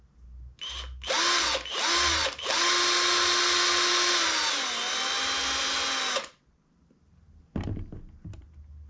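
Cordless drill motor whining as a 1.5 mm bit widens the nozzle hole of an alcohol stove burner: three short trigger pulls, then a steady run of about four seconds that drops in pitch partway through and stops. A few light clicks and knocks follow near the end.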